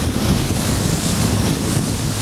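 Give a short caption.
Strong wind buffeting the microphone over rushing, splashing water as a RIB bounces through choppy water in about 20 knots of breeze.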